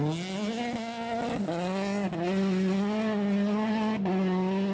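Rally car engine pulling hard at high revs: the note climbs in the first half second, then holds steady, broken by three short dips.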